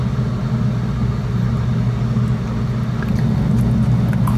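Steady low hum, with a few faint clicks near the end.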